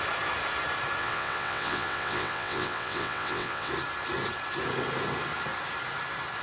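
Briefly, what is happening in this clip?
Dyson cordless stick vacuum running steadily with a high whine, held at the wall to suck up dust while a DeWalt cordless drill bores into concrete.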